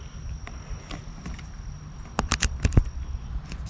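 Handheld camera being handled and jostled, with a low rumble and a quick cluster of sharp clicks and knocks a little past halfway, the loudest about three seconds in, as a charger cable is plugged into it. A faint steady high insect tone runs underneath.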